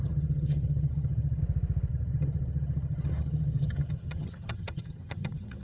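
Motorcycle engine running at low speed with an even, rapid low pulse, then dropping to a much quieter level about three and a half seconds in. A few sharp ticks and crunches follow near the end.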